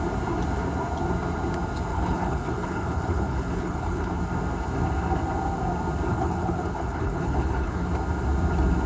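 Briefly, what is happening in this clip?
Tugboat diesel engines running with a steady hum while pushing a tank barge.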